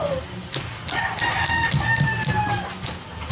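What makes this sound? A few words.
rooster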